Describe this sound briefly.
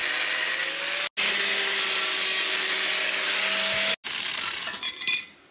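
Angle grinder cutting thin steel sheet: the motor runs with a steady whine in two long cuts, and in shorter broken spurts between them.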